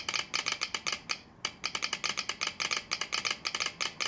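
Telegraph key and sounder clicking out Morse code by hand: a fast, uneven run of sharp clicks, the rhythm of a telegram being sent, with a short pause about one and a half seconds in.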